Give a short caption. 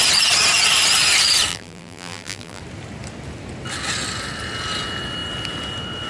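High-pitched whine of a WPL C14 RC truck's small electric motor and gearbox, rising and falling in pitch with the throttle as it drives.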